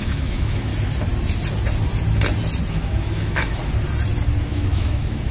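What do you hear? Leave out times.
Light handling noises, a few scattered small clicks and rustles, as small carburetor parts and a tissue are handled by hand. A steady low background rumble runs underneath.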